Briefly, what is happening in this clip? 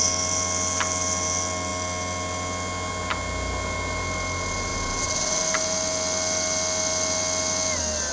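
Small brushed DC motor whining steadily at speed, spinning a diametrically magnetized ring magnet that drives a Halbach-array rotor on a ceramic ball bearing without contact.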